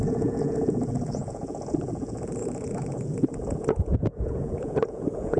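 Underwater sound at a camera swimming among spinner dolphins: a steady low rush of water moving around the microphone, with scattered sharp clicks throughout.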